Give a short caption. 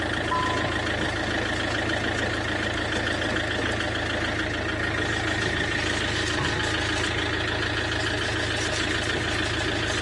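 Steady mechanical hum of an idling engine, unchanging throughout.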